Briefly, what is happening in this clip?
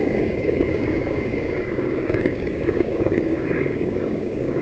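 H0 model locomotive running along the track, heard from on board: a steady hum and rattle of its motor, gears and wheels on the rails, with scattered clicks.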